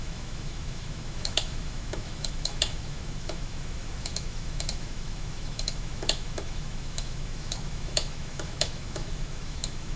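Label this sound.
computer keyboard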